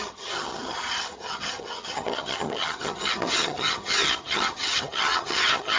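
Spokeshave shaving the wood of a guitar neck by hand: a quick series of short scraping strokes, about three a second, growing louder in the second half.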